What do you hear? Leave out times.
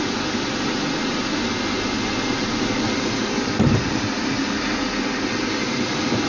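Milling machine spindle running steadily while a center drill spots a hole in a metal block held in a vise.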